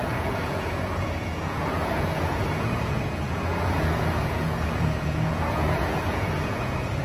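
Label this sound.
rowing machine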